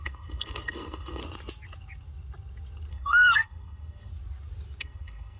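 Baby macaque giving one loud, high call about three seconds in, its pitch rising then falling. A scratchy rustle comes a couple of seconds before it.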